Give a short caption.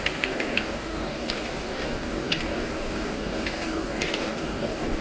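Computer keyboard keys clicking as a filename is typed.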